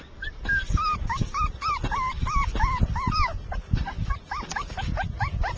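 Shiba Inu puppy whimpering in a run of short high whines, about three a second, then a shorter second run about four seconds in.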